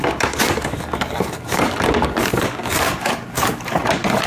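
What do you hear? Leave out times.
Hands opening a toy playset's plastic packaging: clear plastic crackling and clicking, with tearing and crinkling as figurines are pulled out of the plastic insert.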